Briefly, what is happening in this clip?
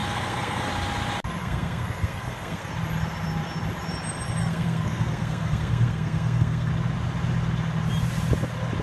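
Heavy diesel engines of parked fire engines idling with a steady low hum.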